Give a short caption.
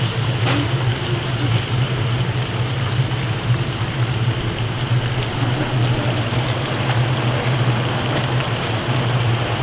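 Fresh-cut potato fries deep-frying in the baskets of a commercial fryer, the hot oil bubbling and sizzling steadily over a steady low hum.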